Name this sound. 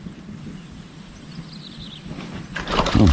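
water splash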